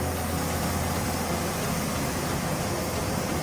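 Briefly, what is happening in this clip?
Komatsu PC200 excavator's six-cylinder diesel engine running steadily with a strong low hum as the machine works.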